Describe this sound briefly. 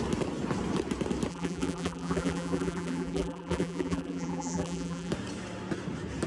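Stadium fireworks display bursting overhead.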